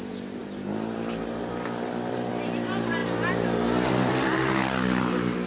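A motor vehicle's engine passing close by: a steady hum that comes in about half a second in, grows louder to a peak near the end and then eases a little.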